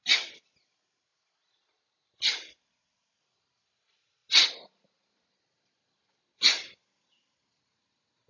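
Kapalabhati breathing: a person's sharp, forceful exhalations through the nose, four in all, one about every two seconds.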